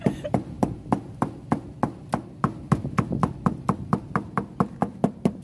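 Knife chopping on a cutting board in a steady rhythm, about three chops a second.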